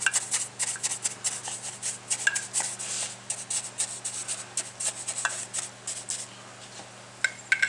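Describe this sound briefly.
Paintbrush dabbing and scrubbing soapy leak-test solution over the cast-iron Ford Model A engine block, a fast scratchy patter of bristles broken by ringing clinks as the brush's metal ferrule and the jar knock against the iron. It is a crack check: the soap is brushed on to show any bubbles leaking from the block.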